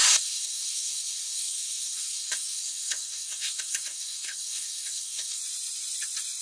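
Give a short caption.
Shrimp sizzling in butter and lemon sauce in a stainless steel frying pan.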